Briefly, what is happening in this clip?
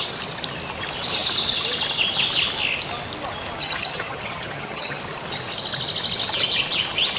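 Songbirds singing and chirping, with many short calls and fast trills, over the steady rush of a waterfall.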